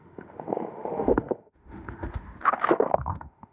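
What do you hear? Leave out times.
Water sloshing and gurgling around a phone held at or just under the water's surface, with irregular splashes and sharp clicks.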